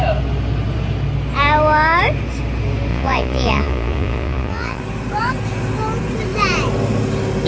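Massey Ferguson 7615 tractor engine running as a steady low drone inside the cab. About four and a half seconds in, its deepest hum drops away and the engine note changes.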